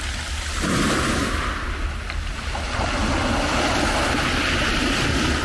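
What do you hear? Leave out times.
Small waves washing onto a pebble beach, with wind rumbling on the microphone.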